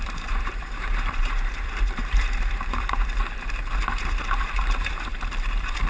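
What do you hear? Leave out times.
Mountain bike running fast down a loose rocky trail: tyres crunching over gravel and stones, with many small clicks and knocks from the bike, under a steady low wind rumble on the helmet-mounted camera's microphone.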